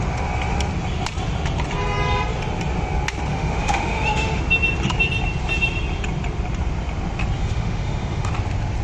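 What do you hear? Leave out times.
Ice pick chipping a block of ice held in the hand, a scattering of sharp, irregular clicks, over a steady traffic rumble.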